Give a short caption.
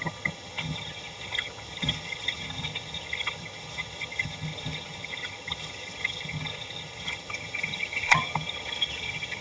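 Handling noise of a camera being carried over an inflatable canoe.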